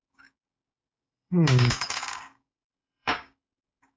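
Small metal screws dropping onto a wooden tabletop, ringing and clinking as they bounce for about a second. A single sharp click of a part being set down follows near the end.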